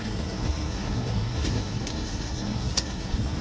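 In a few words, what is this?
dog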